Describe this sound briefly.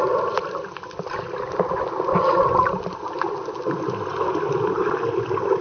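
Muffled underwater sound picked up by a camera in a waterproof housing: water movement and bubbles, with scattered sharp clicks and knocks.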